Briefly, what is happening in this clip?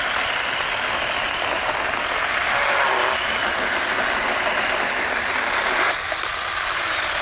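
Small battery-powered BeiHong 6-inch 21V pruning chainsaw running its chain through a roughly 4-inch log, with a steady motor-and-chain sound. It labours under the load, too underpowered to cut that size quickly, and is briefly interrupted a couple of times.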